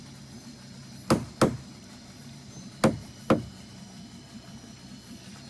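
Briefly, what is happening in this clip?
Sharp knocks against the hull of a small boat as small fish are worked out of a gill net and dropped into the boat.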